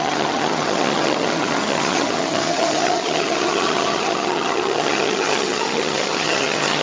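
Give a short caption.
Keihan electric commuter train pulling away from the platform: the traction motor whine rises in pitch as it accelerates, over the rumble of wheels on the rails.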